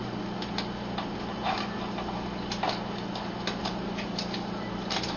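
Scattered light clicks and crinkles from a plastic fish bag being handled at the top of a small aquarium, over a steady low hum.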